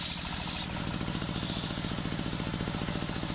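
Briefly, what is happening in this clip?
Belt-driven table circular saw, powered by a stationary engine running steadily, ripping a jackfruit log lengthwise.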